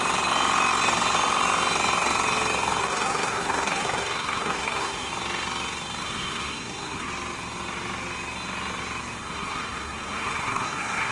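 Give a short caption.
Water-well drilling rig boring with a down-the-hole percussive air hammer: a loud, rapid, continuous hammering with the rig running.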